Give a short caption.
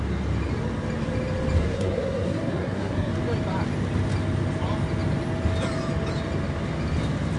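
Bus diesel engine running under way, heard from inside the passenger saloon. Its pitch rises and falls slowly as the bus pulls and changes speed, over steady road noise and scattered interior rattles and clicks.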